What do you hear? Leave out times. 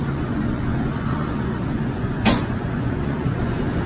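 Steady low rumble of city traffic heard from a high balcony, growing gradually louder.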